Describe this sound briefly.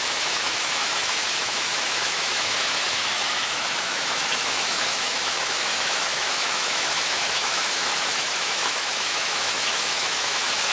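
Heavy rain falling steadily in a rainstorm, a dense, even hiss of drops on the ground and surfaces.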